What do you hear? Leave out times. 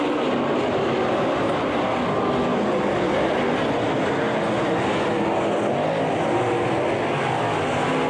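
USRA Modified dirt-track race cars' V8 engines running as several cars lap the oval, their pitch rising and falling continuously as they go down the straights and through the turns.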